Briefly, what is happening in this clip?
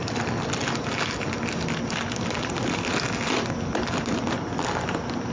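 Plastic birdseed bag crinkling and rustling in the hands, in irregular crackles, as a peanut-butter-coated pine cone is worked around inside it.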